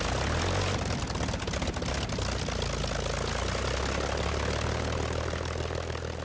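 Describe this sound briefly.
Propeller aircraft engine running: a steady low drone under a broad roar that comes in quickly, dips briefly a few times early.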